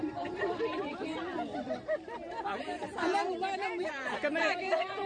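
Several people talking at once close by: overlapping chatter, with no single voice standing out.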